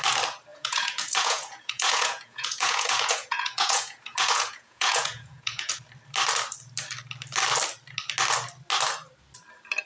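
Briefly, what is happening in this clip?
Glass marbles rolling and clacking down a wooden marble-run track with carved S-curves and through plastic funnel chutes, a steady stream of quick knocks and clicks with a low rolling sound along the wood at times.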